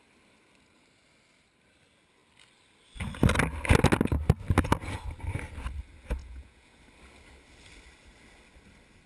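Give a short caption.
Shore surf churning and washing over a GoPro in its sealed dive housing at the waterline: muffled rushing water with many knocks and bubbling.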